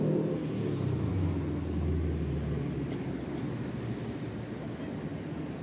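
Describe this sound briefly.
Bus diesel engine revving.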